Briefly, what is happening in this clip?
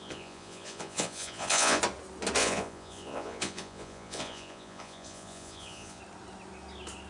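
Metal cover door of a home electrical breaker panel being opened.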